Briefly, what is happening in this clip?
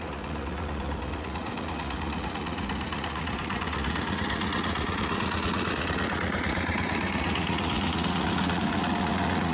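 Heavy diesel six-wheel tipper truck driving past close by.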